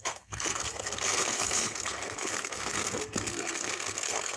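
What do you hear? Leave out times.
Crinkling plastic as sealed bags of LEGO parts are handled and squeezed.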